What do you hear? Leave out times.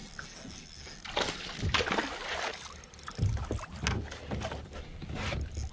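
A hooked bass splashing and thrashing at the surface beside a fishing kayak, with knocks and handling noise from the boat.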